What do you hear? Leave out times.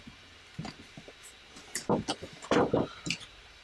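Small clicks and taps of LEGO plastic pieces being handled and pressed together, a few scattered clicks.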